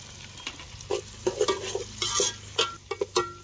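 Sliced onions and green chillies sizzling in hot oil in a pan, a steady frying hiss. From about a second in, a utensil stirring them clinks and knocks against the pan.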